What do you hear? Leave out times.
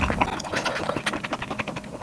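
Close-miked chewing of boiled whole octopus: a long run of short, wet biting and chewing clicks with no pauses.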